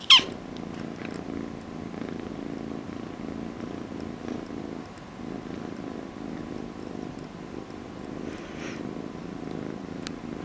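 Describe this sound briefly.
British Shorthair cat purring steadily.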